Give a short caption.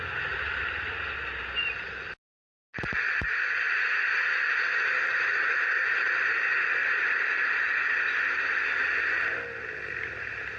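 Motor scooter riding on a rain-soaked road: a steady hiss of tyres on wet asphalt and water spray, mixed with wind on the microphone.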